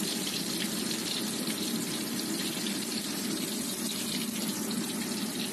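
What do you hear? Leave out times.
Hot oil sizzling steadily in a wok as small bits of food fry in it.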